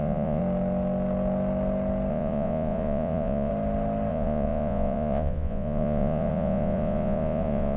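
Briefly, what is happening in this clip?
2011 Subaru WRX STI's turbocharged flat-four through a Cobb downpipe and Cobb cat-back exhaust, pulling hard at wide-open throttle. It starts as a low rumble.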